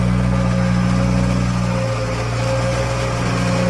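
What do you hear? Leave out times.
Liebherr 538 wheel loader's diesel engine running steadily under load with a constant whine while it pushes and spreads chopped corn silage on the clamp.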